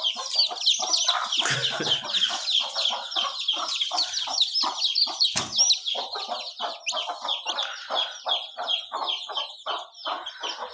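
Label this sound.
chicks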